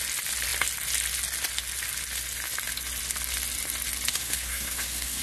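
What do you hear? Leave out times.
Slices of pork belly sizzling and spattering in hot fat in a frying pan, a steady hiss.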